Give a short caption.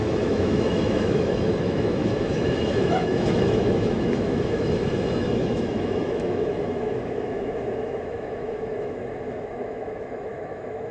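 Container wagons of a freight train rolling past on the rails.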